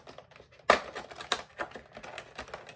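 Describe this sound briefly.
Irregular clicks, taps and light knocks of a makeup brush set's box being handled and opened.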